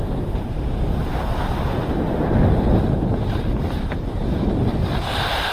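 Wind rushing over a handheld GoPro's microphone during a ski run down a groomed piste, mixed with the hiss of skis sliding on the snow: a steady, rumbling rush.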